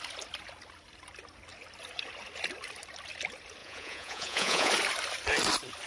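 Shallow water trickling and lapping, then a landing net dunked and swished in it, with loud splashing and sloshing about four and a half seconds in and a louder, briefer splash just before the end.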